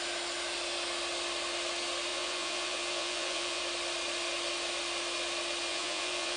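Handheld iTeraCare terahertz blower running steadily, its small fan giving an even whir with a constant hum.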